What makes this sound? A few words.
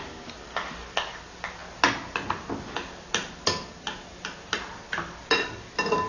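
cutlery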